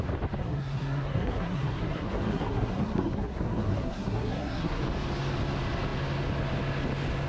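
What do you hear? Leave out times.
Suzuki 140 hp four-stroke outboard running steadily at about 4,000 RPM during its break-in, under heavy wind buffeting on the microphone and the rush of water past the hull.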